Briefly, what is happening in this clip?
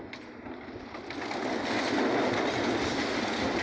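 Debris from a partly demolished brick building crashing and clattering down as a Komatsu excavator pulls part of the structure away.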